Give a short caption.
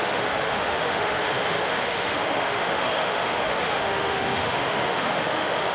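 A self-acting woollen spinning mule, built in Germany in 1937, running.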